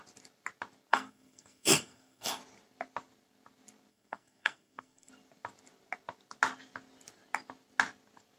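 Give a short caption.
A plastic spoon stirring a thick cocoa-and-hot-water mixture in a ceramic bowl.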